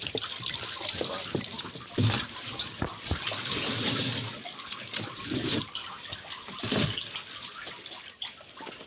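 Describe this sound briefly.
Water sloshing and splashing as wet plastic crates of live lobsters are handled on a boat, with several sharp knocks of crates set down on the hull.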